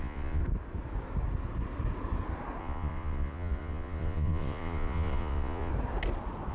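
Wind buffeting the microphone with a steady, uneven rumble, as heard while riding a BMX bike.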